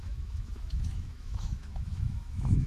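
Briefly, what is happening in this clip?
Footsteps on a dirt path as people walk, over a strong, uneven low rumble and scattered light clicks.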